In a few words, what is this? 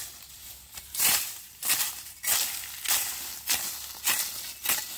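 hoe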